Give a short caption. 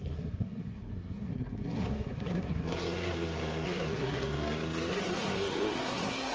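BMW E46 330ci's 3.0-litre M54 inline-six, on aftermarket headers and catless mid pipes with no tune, accelerating hard past and pulling away.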